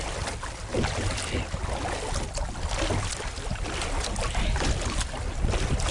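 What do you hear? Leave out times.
Wind buffeting the microphone with a steady low rumble, over the splashes and drips of a double-bladed kayak paddle dipping into the water in short, scattered ticks.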